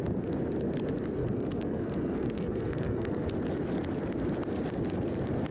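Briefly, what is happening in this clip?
Triumph Sprint ST 1050 motorcycle riding at road speed: a steady rumble of wind buffeting the microphone, mixed with engine and tyre noise on wet tarmac.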